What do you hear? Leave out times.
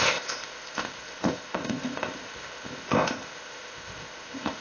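Small, irregular clicks and taps of hand tools and wire capacitor leads against the metal receiver chassis and a tube-socket terminal as a new capacitor lead is hooked on during re-capping, with a few sharper clicks among fainter ones.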